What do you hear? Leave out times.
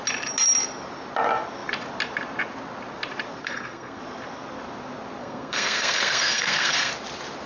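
Steel parts of a rusted Atlas lathe being handled on its bed: scattered clinks and taps of metal on metal.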